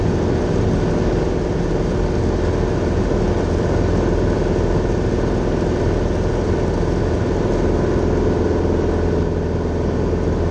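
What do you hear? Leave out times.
Grumman Tiger's four-cylinder Lycoming O-360 engine and propeller running steadily in flight, heard from inside the cockpit as a loud, even drone.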